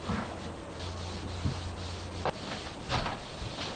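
Cloth rubbing wipe-on polyurethane onto a wooden bulkhead by hand: quiet, intermittent wiping strokes, with one sharp click about two and a half seconds in.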